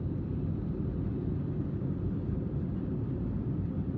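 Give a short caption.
Steady cabin noise of an Airbus A320-200 climbing out after takeoff: its engines and the rushing airflow heard from inside the cabin over the wing, a deep even rumble that does not change.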